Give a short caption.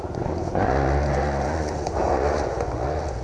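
Honda CRF250F single-cylinder four-stroke dirt bike engine revving up and down in bursts.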